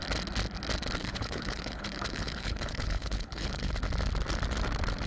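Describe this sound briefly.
Wind buffeting the microphone of an action camera on a moving mountain bike: a loud, steady rumble.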